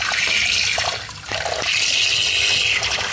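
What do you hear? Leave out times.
Aquarium internal filter's outflow splashing and gurgling, loud for two long stretches, with scattered small clicks and knocks of pebbles and a turtle's shell against the filter and glass as the turtle digs at the gravel under the filter.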